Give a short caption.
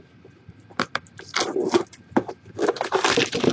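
Plastic shrink wrap crinkling and tearing as it is stripped off a cardboard trading-card box, with scattered taps and scrapes of the box on a wooden table.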